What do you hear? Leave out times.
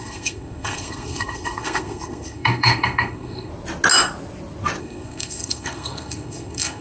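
Handling noise: scattered sharp clicks and light taps as a teaspoon, fruit slices and a dropper bottle are handled around a small bowl and tray, about a dozen spread out with quiet gaps between.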